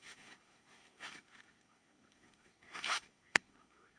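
Handling noise from a handheld camera: three brief rustles as it is moved and shaken, then one sharp click a little past halfway through.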